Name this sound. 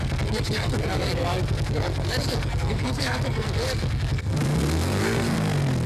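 motorcycle engine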